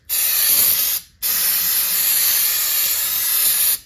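Aerosol can of brake cleaner spraying into a brake drum: a short spray of about a second, a brief pause, then a longer spray of about two and a half seconds that stops near the end.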